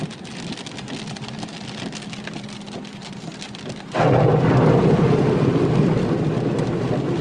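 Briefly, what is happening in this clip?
Heavy rain pattering on a car's windshield and roof, heard from inside the cabin, over a low steady hum.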